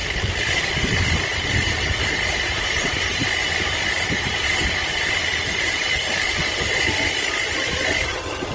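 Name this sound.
vehicle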